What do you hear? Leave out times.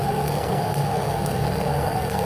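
Dual-shield flux-cored welding arc on ESAB 7100 wire under C25 gas, burning without a break as a vertical bead is laid. It makes a steady crackle peppered with fine pops, with no pauses in the arc.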